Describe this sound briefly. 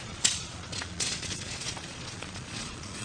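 Tent fabric rustling and crinkling as it is handled and spread out.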